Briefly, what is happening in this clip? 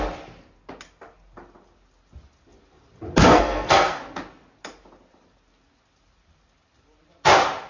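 An AK-pattern WASR rifle with a KNS gas piston fires single shots at an unhurried pace.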